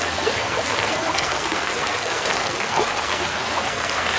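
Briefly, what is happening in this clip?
Steady rushing of a shallow river running over rocky riffles, a continuous even wash of water noise.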